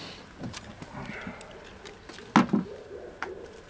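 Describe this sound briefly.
Scattered light clicks, taps and rustles of hands handling small plumbing parts and a roll of thread-seal tape.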